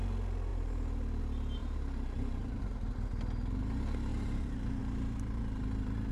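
Motorcycle engine running steadily while riding, a continuous low drone that holds an even speed throughout.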